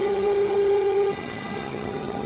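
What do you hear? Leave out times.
A CNC router spindle engraving MDF: a steady whine over a rough cutting noise.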